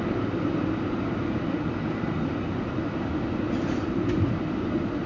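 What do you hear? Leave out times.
Thyristor-controlled Valmet-Strömberg MLNRV2 articulated tram running, heard from inside the car as a steady rumble of wheels and motors.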